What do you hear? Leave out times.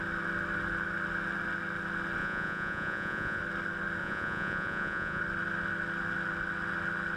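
Powered parachute's engine and propeller running steadily at cruise power, a loud drone with a strong high whine.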